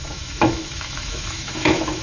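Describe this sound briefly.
Silicone spatula stirring thick semolina upma in a stainless steel pan, with about ten irregular soft knocks and scrapes against the pan over a faint sizzle.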